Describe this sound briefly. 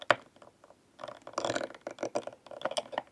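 Ridged metal rods rubbed and tapped against the eye-hole edges of a hard plastic face mask.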